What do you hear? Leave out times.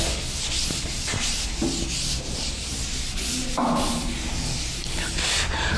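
A handheld chalkboard duster rubbing across a blackboard, wiping off chalk in several long scrubbing passes.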